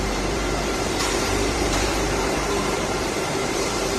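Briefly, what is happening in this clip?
Steady machinery hum with a low rumble and a few steady tones, with a handful of light metallic clinks as steel fence rails are handled and set on a concrete floor.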